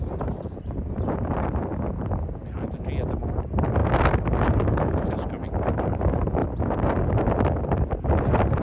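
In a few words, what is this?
wind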